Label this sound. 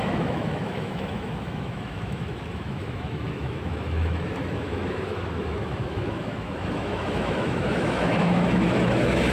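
traffic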